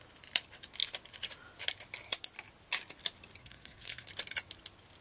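Small scissors snipping the edges of a plastic water-bottle petal to round them off: a run of sharp, irregular clicks, coming quicker in the second half.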